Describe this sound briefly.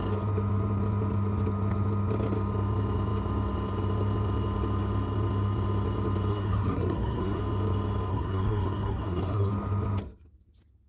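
Bench drill press running steadily with a constant motor hum while its bit drills through a leaf-spring steel knife blank.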